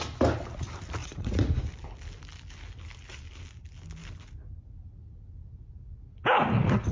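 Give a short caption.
Great Pyrenees puppy barking in short bursts while playing.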